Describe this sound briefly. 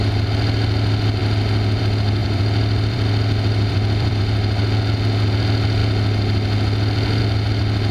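Off-road race car's engine idling steadily while the car sits stationary, heard from a camera mounted on the car, with a strong constant low hum and no revving.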